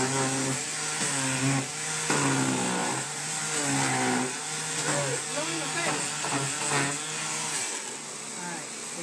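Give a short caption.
Handheld electric sander running against a painted dresser, a steady motor hum with a scratchy sanding noise as it is worked over the edges and carved panels to distress the fresh paint.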